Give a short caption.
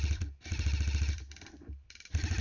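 Airsoft rifle firing full-auto.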